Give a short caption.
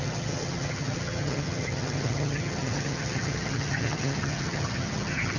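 Hot tub jets running: water churning and bubbling over a steady low hum from the jet pump.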